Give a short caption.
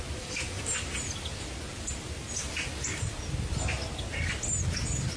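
Hawfinches giving short, sharp, high-pitched call notes, about a dozen scattered irregularly, over a low background rumble.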